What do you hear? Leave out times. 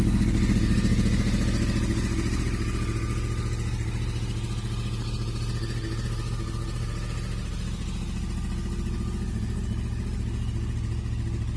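Yamaha R1 inline-four sport bike engine idling steadily through an Akrapovič slip-on exhaust.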